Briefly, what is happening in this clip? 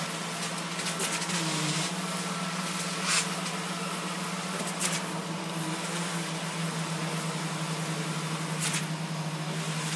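Heavy machinery at a concrete pour running steadily with a low, even hum and scattered clanks and knocks.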